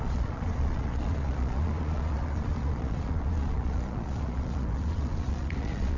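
Wind buffeting the microphone on an open seawall: a steady, uneven low rumble with hiss above it. A single short high tick about five and a half seconds in.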